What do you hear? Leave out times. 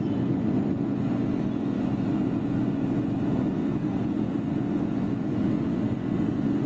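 Steady cabin noise inside a Boeing 747-400 in flight: a constant low hum with an even rush of engine and airflow noise heard through the fuselage.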